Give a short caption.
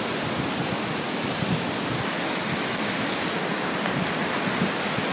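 Heavy hurricane rain pouring down steadily in a constant hiss.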